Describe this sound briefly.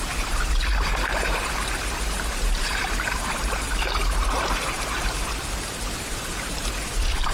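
Kayak paddle strokes.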